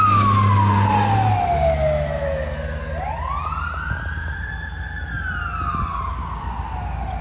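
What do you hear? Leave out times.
Several fire apparatus sirens wailing at once, their rising and falling pitches crossing over one another.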